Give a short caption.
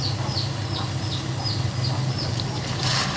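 A pot of water boils steadily with a low hum.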